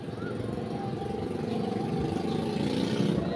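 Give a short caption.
A motor vehicle engine running steadily.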